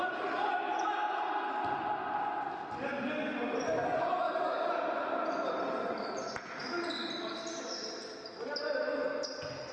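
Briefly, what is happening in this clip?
A futsal ball being kicked and bouncing on a hard sports-hall floor, with sharp echoing thuds among players' shouted calls that run on throughout.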